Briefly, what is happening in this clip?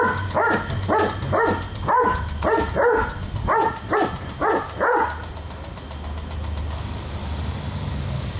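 Doberman barking at the spray of a lawn sprinkler.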